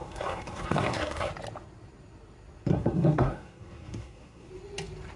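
Fresh calamarata pasta being tipped from a dish into a steel pot of boiling water, with the dish clinking and knocking against the pot. The loudest clatter comes about three seconds in.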